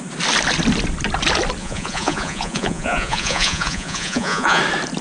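Jack crevalle thrashing in a landing net at the water's surface: a run of splashes, with a sharper splash near the end and wind rumbling on the microphone.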